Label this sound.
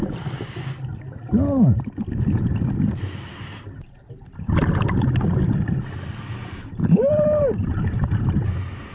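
scuba regulator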